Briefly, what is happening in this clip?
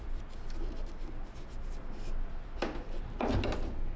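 Hand work on the cord wrapping of a sword handle: the cord rubbing and being pulled tight, with scattered small clicks.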